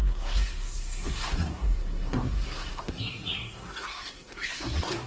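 Oars of a hand-rowed wooden river boat dipping and pulling through the water, with irregular splashes and knocks of the strokes over a low rumble. A couple of short high chirps come about midway.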